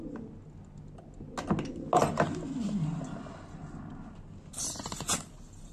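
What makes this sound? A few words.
lighter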